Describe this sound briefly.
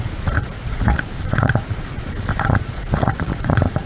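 Footsteps on a concrete path picked up by the camera carried by the walker.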